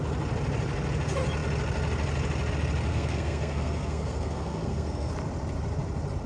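Large truck engine idling steadily, a low even hum.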